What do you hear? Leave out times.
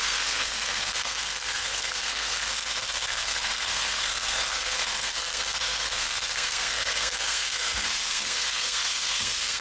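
Pork, green onion and onion sizzling steadily as they are stir-fried in a nonstick frying pan, with a spatula scraping and knocking against the pan now and then.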